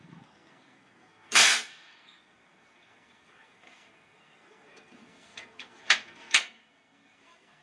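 Compressed-air apple cannon firing once about one and a half seconds in: a sudden sharp blast of released air that dies away quickly. A few lighter sharp clicks follow later, with two louder ones close together near the end.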